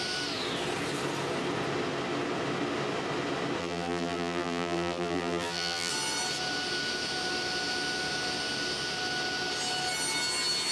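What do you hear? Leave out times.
Grizzly G0690 cabinet table saw running steadily while narrow plywood strips are ripped into sled runners.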